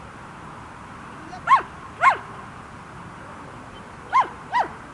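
Dog giving four short, high-pitched yips in two pairs, each call rising and falling in pitch.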